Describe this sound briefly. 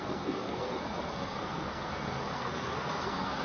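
British Rail Class 158 diesel multiple units running on their underfloor diesel engines.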